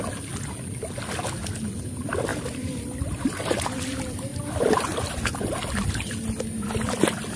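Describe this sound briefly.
Shallow muddy water splashing and sloshing in a flooded rice paddy as feet wade through it and hands grope in the mud, in irregular sharp splashes. A steady high-pitched tone sounds throughout.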